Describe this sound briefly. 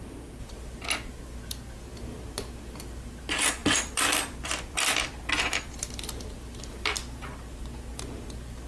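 Plastic Lego pieces clicking and rattling as they are handled and pressed together: scattered single clicks.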